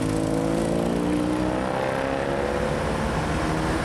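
Road traffic: an engine rising slowly in pitch as it accelerates for two to three seconds, then fading, over a steady low engine rumble as a box truck approaches.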